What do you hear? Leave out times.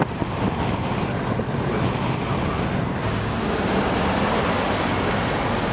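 Steady rushing of wind and road noise from a moving car.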